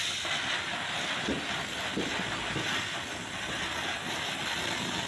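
Small ground-spinner firework hissing steadily as it throws out a spray of sparks.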